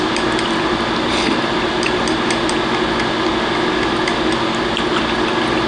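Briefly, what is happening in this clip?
Chopsticks tapping and scraping against a ceramic rice bowl while eating, as light irregular clicks.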